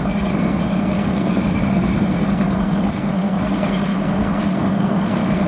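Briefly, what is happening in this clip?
Small engine of a motorized railcart running steadily at a constant pitch as the cart travels along the rails.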